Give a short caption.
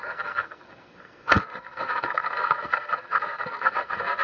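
Rubbing and scraping noise from an EKEN H9 action camera hung on a moving dog's collar, with sharp knocks from the camera being jostled.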